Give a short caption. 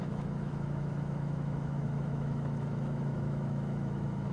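Suzuki V-Strom DL650's V-twin engine running under way at a steady pull.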